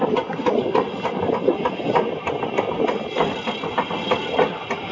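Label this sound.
fishing boat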